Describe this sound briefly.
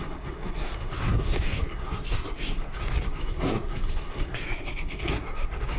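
Pencil scratching faintly across heavy paper in quick, irregular gestural sketching strokes.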